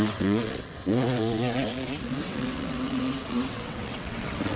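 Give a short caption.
Youth dirt bikes passing one after another, their engines revving up and down as the riders work the throttle. Each pass swells loud and fades, several times over.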